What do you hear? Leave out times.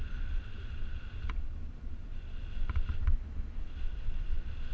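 Wind buffeting a handlebar-mounted action camera's microphone while riding a bicycle, a constant low rumble.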